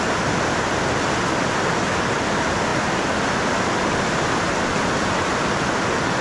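Steady rush of a strong river rapid, whitewater pouring over rock slabs.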